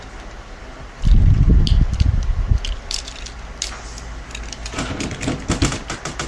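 Parts of a Bandai Voltes V robot toy being handled and fitted together. Low thumps come about half a second in, then sharp clicks and knocks of the pieces, which grow into a dense run of clicking and rustling over the last few seconds.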